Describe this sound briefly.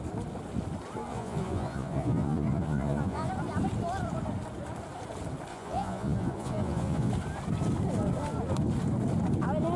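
Wind buffeting the microphone in uneven gusts, with faint, distant voices of people talking underneath.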